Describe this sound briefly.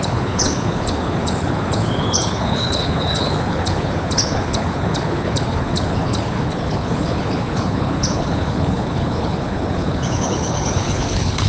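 Outdoor ambience.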